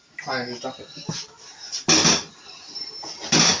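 Cookware clattering twice, short and loud, about a second and a half apart, as drained ground beef is spooned from a frying pan into a pot of chili sauce; a voice speaks faintly before the clatters.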